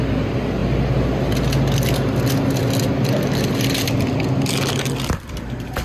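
Steady low hum of a store's refrigerated display cooler, with plastic packaging crinkling and rustling from about one and a half to five seconds in. Near the end come two sharp clicks, and the hum drops away after the first.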